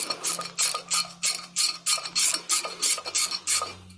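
Socket ratchet clicking, about four clicks a second, as a 10 mm bolt is backed out of an Eaton M90 supercharger; the clicking stops near the end.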